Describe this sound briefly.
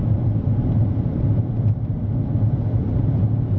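Steady cabin noise inside an Airbus A330-300 in flight: engine and airflow drone with a strong low hum.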